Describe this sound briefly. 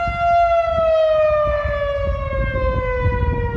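A loud, sustained siren-like tone.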